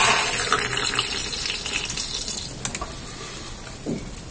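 Liquid squirting from a hand-pumped syringe through a needle into a plastic tub of liquid, splashing and fizzing, then trailing off over about two seconds. A single click comes near the three-second mark.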